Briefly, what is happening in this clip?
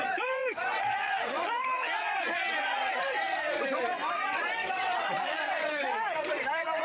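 Crowd of spectators, many men's voices shouting and calling out over one another, keeping up steadily.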